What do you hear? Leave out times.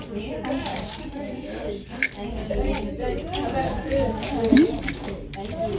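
Clothes hangers sliding and clicking against each other along a clothing rack as garments are pushed aside, a quick irregular series of sharp clicks, with shoppers talking in the background.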